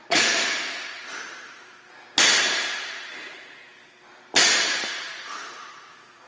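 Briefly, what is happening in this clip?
Loaded barbell with rubber bumper plates hitting a rubber gym floor on each deadlift rep.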